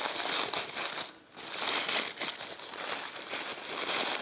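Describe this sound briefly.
Tissue paper crinkling and rustling as a hand pulls it open around a wrapped package.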